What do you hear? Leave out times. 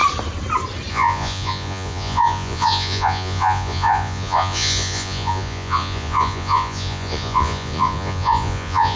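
Nursing puppies squeaking and whimpering while they suckle.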